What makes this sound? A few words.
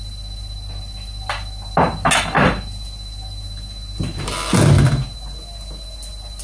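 kitchen knocks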